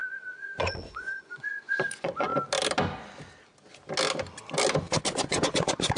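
A person whistles a few short notes over the first two seconds or so, with a knock or two of tools. From about four seconds in, a hand ratchet clicks rapidly as it backs out a loosened T45 Torx bolt.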